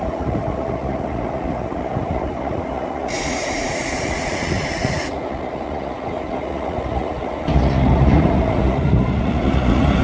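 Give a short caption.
Vossloh Euro 4000 diesel-electric locomotive with its EMD two-stroke V16 diesel running, hauling container wagons slowly past, with thin squealing from the wheels on the station's curves and switches.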